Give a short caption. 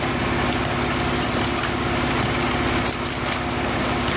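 Fire engine's diesel engine running steadily at high idle to drive its pump, a constant hum with a few short knocks and clicks over it.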